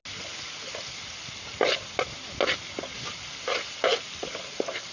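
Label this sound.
frying wok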